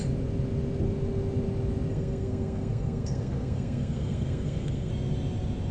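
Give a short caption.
Steady low rumble of a Rhaetian Railway Bernina Express train running along its metre-gauge track, heard from inside the passenger carriage.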